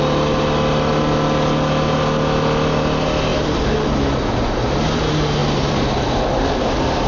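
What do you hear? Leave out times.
Four-cylinder engine of an MGB race car at high racing revs, heard from on board.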